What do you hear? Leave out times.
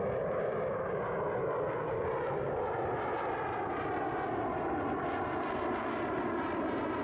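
F-35A fighter's single F135 jet engine running loud and steady as the jet passes.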